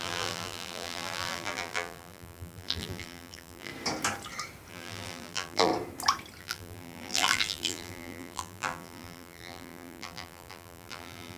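Water splashing and sloshing in a small tub as a hand stirs it around floating foam lures, with irregular drips and plops. The loudest splashes come about five and a half and seven and a half seconds in.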